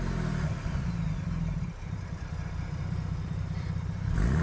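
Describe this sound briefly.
2023 Ford Bronco Raptor's 3.0-litre EcoBoost V6 idling through its exhaust, with three sets of about four quick throttle blips, one set in each of its quiet, normal and Baja exhaust modes.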